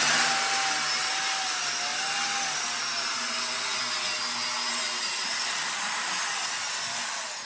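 Corded circular saw starting up abruptly and ripping a long cut through a sheet of plywood, running steadily for about eight seconds. Near the end the blade comes out of the cut and the saw spins down with a falling whine.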